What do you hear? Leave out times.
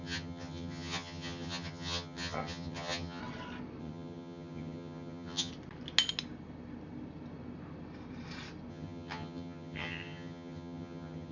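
A spatula scraping and tapping against a fine metal miso strainer and a hammered aluminium saucepan as miso is pressed through into broth.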